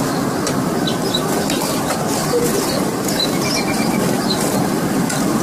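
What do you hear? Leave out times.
Outdoor garden ambience: a steady hiss with faint, short, high chirps of small songbirds around a feeder and a few light clicks.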